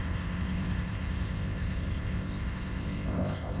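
A loud, steady electrical hum or buzz with many evenly spaced overtones, of the kind mains hum makes in an audio feed. It cuts off suddenly about three seconds in.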